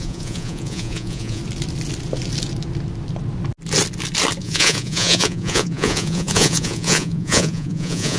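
Plastic cling film being peeled and pulled off a wooden box, crinkling and crackling in quick irregular bursts. The crackling is faint at first and comes thick and fast in the second half.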